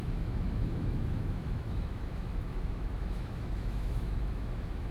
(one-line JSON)
{"title": "中興公園, Xinyi Dist., Taipei City - Thunder sound", "date": "2015-07-23 13:26:00", "description": "in the Park, Thunder sound", "latitude": "25.03", "longitude": "121.56", "altitude": "17", "timezone": "Asia/Taipei"}